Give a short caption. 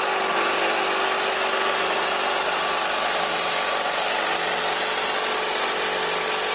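Model vibrating gravel screen running: a steady motor hum under the rattle of stones shaking across the screen deck and dropping into a dump-truck bed.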